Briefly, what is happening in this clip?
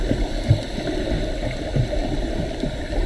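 Muffled underwater sound of water moving around a submerged camera: a steady, low rumbling gurgle.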